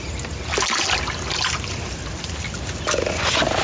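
Water splashing as a hooked catfish thrashes at the surface, with a loud splash about a second in and another about three seconds in.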